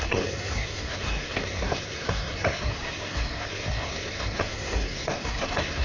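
Onions, garlic and tomatoes sizzling in a nonstick wok as a wooden spatula stirs them, with irregular sharp taps and scrapes of the spatula against the pan.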